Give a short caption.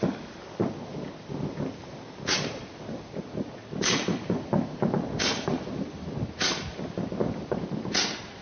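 A neon Roman candle firing its stars one after another.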